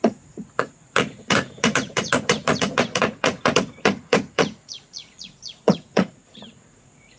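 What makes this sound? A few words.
hammer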